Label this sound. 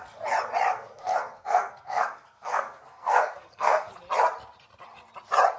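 dog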